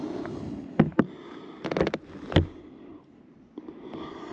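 A few short knocks and clicks from someone moving about at a boat's cabin doorway: two about a second in, a quick rattle of them near two seconds and a louder knock just after, over a low rustle.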